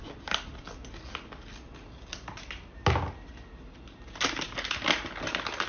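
Vacuum-sealed plastic packaging crinkling and crackling as it is opened by hand to unwrap a split-core current transformer, with one heavy thump about three seconds in and a dense run of crinkling near the end.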